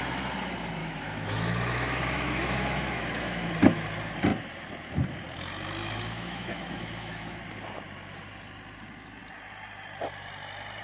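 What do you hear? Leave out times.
Kubota M6040SU tractor's four-cylinder diesel engine running under load as the tractor works in deep mud, its note rising and falling.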